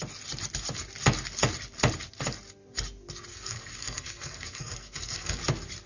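Wire balloon whisk beating butter in a bowl: quick, irregular scraping and clicking of the tines against the bowl, with a short break about three seconds in.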